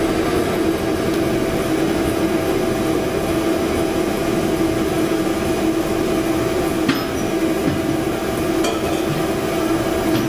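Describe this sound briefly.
Motor of a TENZ TP-B-20L bake powder mixer running steadily.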